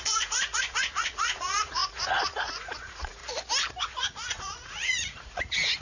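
A young child laughing in a long run of quick, high-pitched peals that die down near the end.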